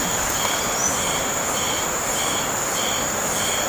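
Insects calling steadily: a continuous high-pitched drone with a softer chirp repeating about twice a second.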